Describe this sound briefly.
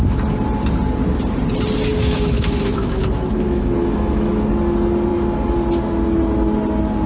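Road traffic noise.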